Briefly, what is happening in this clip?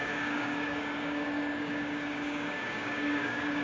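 Quantum X upright water-filtration vacuum cleaner running on carpet with its floor nozzle engaged. It gives a steady motor whine, a little louder and softer in turn as it is pushed over the carpet.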